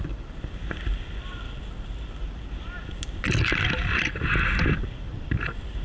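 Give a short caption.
Spruce branches brushing and scraping against the camera and clothing of someone pushing through young spruce trees. A few faint ticks come first.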